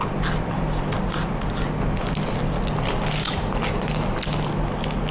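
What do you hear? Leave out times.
A person chewing and biting a Ruby Cocoa KitKat chocolate wafer bar, with scattered small crunches and clicks and a few sharper ones, over a low steady hum.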